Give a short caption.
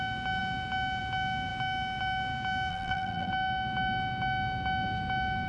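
Railway level-crossing warning alarm sounding one unbroken steady tone, over the low rumble of motorcycle engines idling at the lowered barriers.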